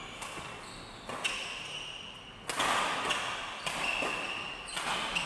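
Badminton rally: racket strings striking the shuttlecock about once a second, each hit sharp and echoing in the hall, the loudest about two and a half seconds in. Short high squeaks of shoes on the court come between the hits.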